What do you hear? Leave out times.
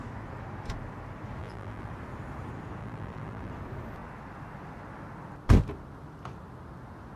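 Steady background hum of street ambience.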